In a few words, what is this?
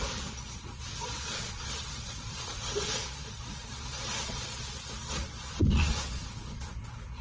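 thump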